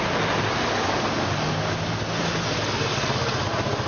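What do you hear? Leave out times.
City street traffic.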